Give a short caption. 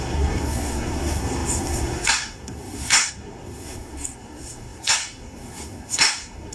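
Kitchen knife slicing a carrot on a cutting board.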